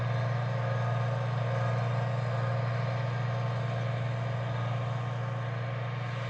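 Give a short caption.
International Harvester 966 tractor's six-cylinder D414 diesel engine running at a steady speed while pulling a planter through a field.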